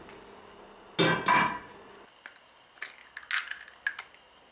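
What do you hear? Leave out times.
Kitchen prep in a glass mixing bowl: scattered knocks and clinks of the bowl and utensils.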